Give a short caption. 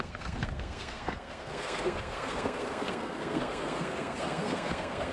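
Wind buffeting the microphone over moving river water splashing around a paddled inflatable kayak, with irregular short splashes.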